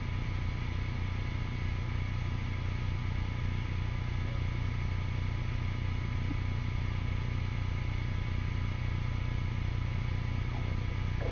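Steady low electrical hum with faint steady higher tones, unchanging throughout; background noise of the recording setup with no distinct events.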